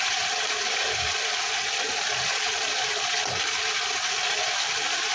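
Butter chicken sauce simmering in a frying pan on the stove: a faint, steady hiss, with one small click about three and a half seconds in.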